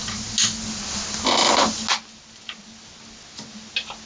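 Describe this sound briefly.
Small metal clicks and taps of a hex key being fitted and turned in a bottom bracket lock ring, tightening a mid-drive motor's spindle. The clicks come in scattered clusters.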